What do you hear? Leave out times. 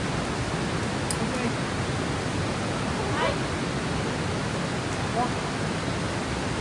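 Steady rushing of river water, an even hiss throughout.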